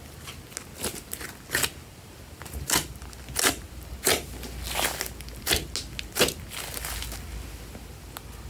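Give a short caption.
Glossy slime being squeezed and kneaded by hand, giving irregular runs of sharp clicks and pops, with a couple of short pauses.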